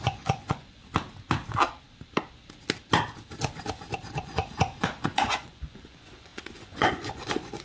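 Knife cutting through the buttered phyllo layers of an unbaked baklava: a run of short, irregular crackles and clicks, with louder clicks about three and seven seconds in.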